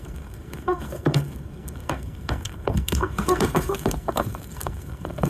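Hens (a silkie and a Cochin among them) pecking corn and crumble feed out of a plastic tub: many quick, irregular beak taps, busiest about two and a half to three and a half seconds in, with a few soft clucks.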